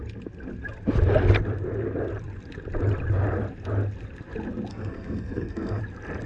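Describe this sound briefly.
Muffled underwater sound heard through a submerged GoPro.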